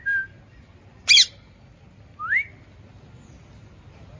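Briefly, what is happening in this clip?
Caged rose-ringed parakeets calling.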